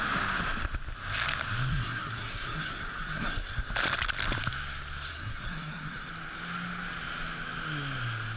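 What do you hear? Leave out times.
Sea-Doo RXP-X 260 jet ski's supercharged Rotax 1503 three-cylinder engine running at speed, its pitch rising and falling with the throttle, over a steady rush of water spray and wind.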